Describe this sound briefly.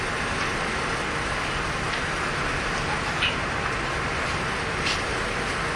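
Steady background hiss of a classroom's room tone, with a few faint short ticks.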